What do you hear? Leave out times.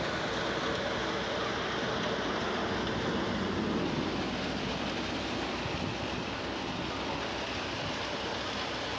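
An engine running steadily under a loud, even rush of machinery noise.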